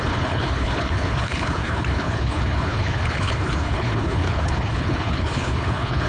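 Steady wind rumble buffeting the microphone, with a few faint clicks scattered through it.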